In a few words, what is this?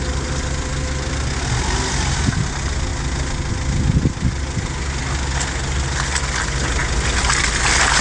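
SUV engine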